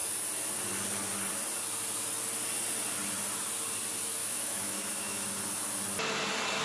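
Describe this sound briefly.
Sebo Automatic X7 upright vacuum cleaner running steadily as it is pushed over rugs, its motor drone holding a high whine.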